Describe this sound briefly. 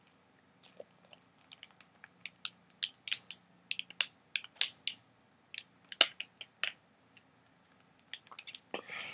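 Biting and chewing on a frozen Otter Pop freezer pop in its plastic sleeve: a string of sharp, irregular crunches of ice and plastic.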